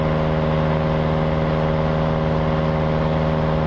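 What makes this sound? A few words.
paramotor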